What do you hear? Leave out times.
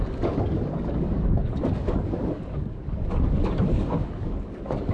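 Wind buffeting the microphone: a steady low rumble that rises and falls in gusts, with a few light knocks.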